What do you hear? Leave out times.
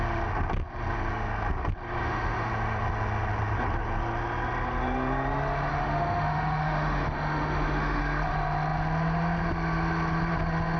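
Motorcycle engine running hard at speed on a race track.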